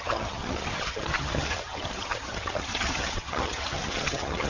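Footsteps crunching along a rough, stony path, irregular knocks over a steady rushing noise.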